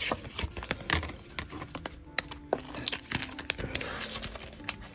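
Paper sheets and a plastic sleeve being handled: a quick, irregular run of small clicks, taps and rustles.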